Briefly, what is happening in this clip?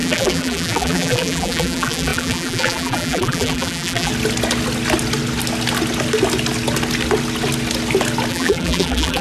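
Water from a weeping wall spilling off the ledges of its stacked stone tiles and splashing into the pool below: a steady, busy trickling patter of many small drops.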